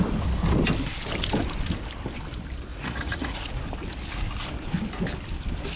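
Wet rope of a lobster hoop net being hauled hand over hand up from the sea, water dripping and splashing off it, over a steady low rumble of wind on the microphone. A knock about half a second in is the loudest sound.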